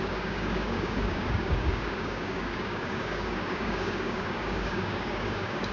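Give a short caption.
Steady hiss and bubbling of a large pot of vegetables and masala simmering with water just added.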